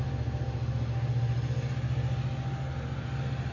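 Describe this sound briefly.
Passenger train pulling away from the station platform: a steady low rumble and hum of the train moving off, slowly fading as it recedes.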